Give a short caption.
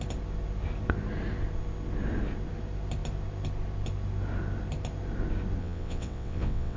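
Computer mouse button clicked several times at irregular intervals, each a quick press-and-release double click, over a faint steady hum.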